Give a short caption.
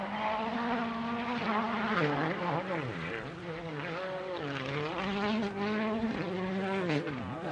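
Volkswagen Polo R WRC rally car's turbocharged four-cylinder engine heard from afar on a gravel stage, revs climbing and dropping again and again as it shifts and brakes through the bends, getting louder as it approaches.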